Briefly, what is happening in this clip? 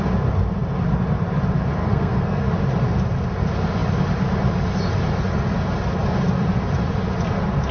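Car driving at steady speed, its engine and tyre noise heard from inside the cabin as a continuous low rumble.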